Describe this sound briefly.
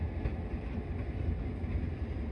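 Diesel locomotive horn on an approaching train sounding two long blasts of several tones at once for a grade crossing.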